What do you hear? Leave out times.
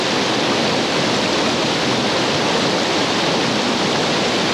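Whitewater creek rapids rushing steadily: a loud, even noise of churning water with no breaks.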